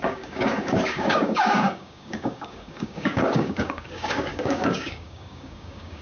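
Cardboard product box being handled and turned over by hand: irregular scraping and rubbing of fingers on the cardboard with light knocks, stopping about five seconds in.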